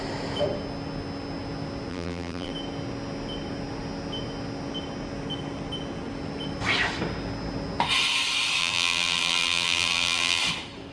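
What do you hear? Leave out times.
Haas Super Mini Mill 2 CNC vertical machining center running, its axes moving the spindle head and table with a steady machine hum.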